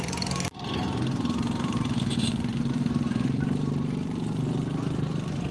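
An engine running steadily with a low, even drone. The sound cuts out sharply for a moment just under a second in.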